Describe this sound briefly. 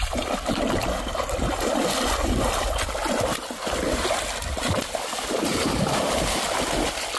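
A large hooked rohu thrashing and splashing at the surface of shallow water as it is played in on a rod, with the water sloshing in uneven surges.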